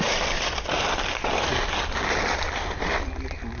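Fresh green leaves crinkling and rustling in the hands as they are folded and pressed into a packet, with many small irregular crackles.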